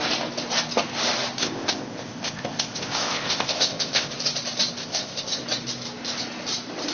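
Quick, irregular light clicks and scratching over a faint steady hum.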